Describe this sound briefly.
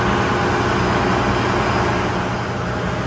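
Steady engine-room machinery drone: a constant low hum under a wash of mechanical noise from running machinery.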